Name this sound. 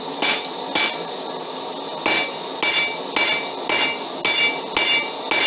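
blacksmith hammering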